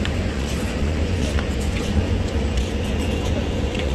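Busy street ambience: a steady low rumble with faint voices of passers-by and a few scattered light clicks.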